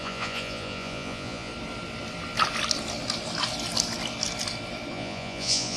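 Shallow muddy water splashing and sloshing as hands grab at a carp among weeds: a run of small splashes starting about two and a half seconds in, with a sharper splash near the end.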